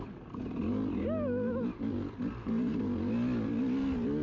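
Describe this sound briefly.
Yamaha 250 two-stroke dirt bike engine running hard, its pitch rising and falling constantly with the throttle as the bike is ridden over rough trail, with wind and rattle noise on the helmet microphone.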